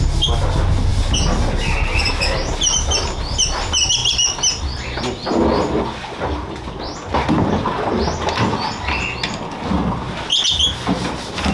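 African lovebirds chirping in short, high-pitched bursts, with a dense run of calls a few seconds in; the birds are unsettled by being handled and moved. A wire cage knocks and rattles as it is handled, around the middle.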